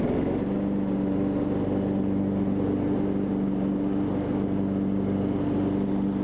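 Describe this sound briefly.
Kohler Command engine on a Craftsman riding mower running steadily at high throttle.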